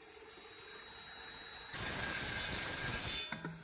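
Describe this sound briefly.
An angle grinder converted into a bench-mounted bamboo cut-off saw, its disc spinning with a steady high whine.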